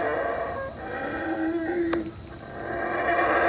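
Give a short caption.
A troop of Yucatán black howler monkeys howling: deep, rasping roars in two long swells.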